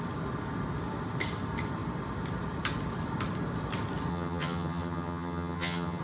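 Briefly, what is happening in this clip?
Scattered light clicks and rustles as paper clips on paper fish are picked up by the nail of a one-D-cell electromagnet fishing pole, with a few sharper clicks, over a steady room hum.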